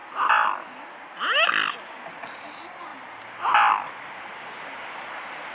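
Three short, harsh bird calls, about a half, one and a half and three and a half seconds in, the second one rising in pitch.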